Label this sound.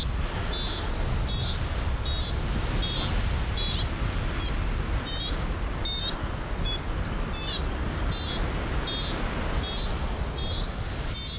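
variometer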